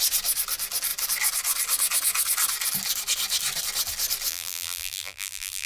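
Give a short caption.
Hand sanding a wooden handle with sandpaper.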